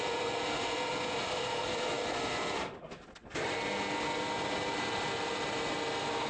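Matterson electric lifting jacks running as they raise a steam locomotive's frames, a loud steady motor drone with a held tone in it. The jacks stop for under a second about two and a half seconds in, then start again.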